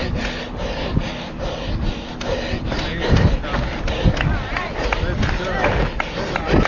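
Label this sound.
crowd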